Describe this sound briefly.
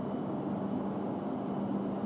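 Hayabusa shinkansen train running along the platform: a loud, steady rush of wheels and air.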